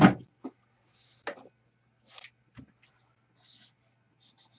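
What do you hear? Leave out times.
Marker pen writing on paper: a run of short, faint scratchy strokes as a name is written out by hand.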